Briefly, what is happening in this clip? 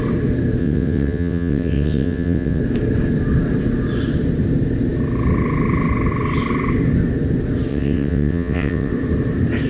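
Outdoor spring ambience over a steady low rumble and a constant high hum. Small birds give many short, high chirps throughout.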